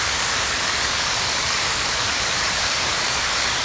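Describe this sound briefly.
Waterfall spilling over a low stone dam: a steady, even rush of falling water that cuts in suddenly.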